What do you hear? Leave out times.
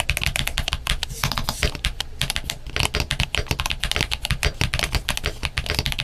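Typing on a stock Cidoo x FinalKey V65 R2 mechanical keyboard with Quark linear switches and DS Cherry Frosted keycaps: a rapid, unbroken stream of key strokes.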